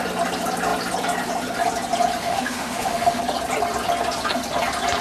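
Water trickling and dripping steadily in an indoor goldfish aquarium, with a faint steady hum underneath.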